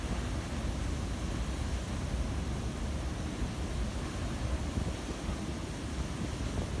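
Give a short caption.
Athirappilly Falls, a large waterfall, pouring over a rock face onto boulders: a steady, unbroken rushing of water heard close to its base.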